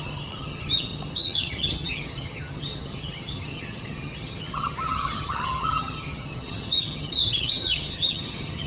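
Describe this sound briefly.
Dawn birdsong.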